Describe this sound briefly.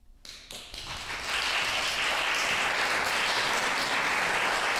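Audience applauding in a concert hall.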